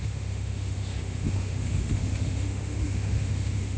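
Outdoor ambience of many short, quick bird chirps over a low steady rumble, with a thin steady high tone in the background.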